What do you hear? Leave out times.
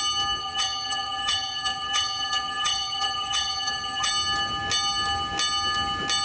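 Borsig steam tank locomotive pulling its coaches away, running with a dense clatter of exhaust and wheels on the rails.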